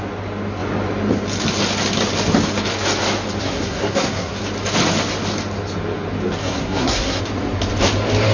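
Wrapped snack packets and cardboard boxes rustling, crinkling and knocking as they are handled and stacked, starting about a second in with a sharp knock, over a steady low hum.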